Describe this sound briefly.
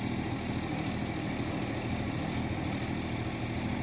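Tractor diesel engine running steadily while it drives the hydraulics of a tractor-mounted backhoe digging soil.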